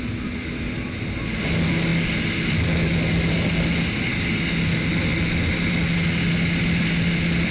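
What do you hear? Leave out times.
Honda CBR125's single-cylinder four-stroke engine running hard at high revs at speed.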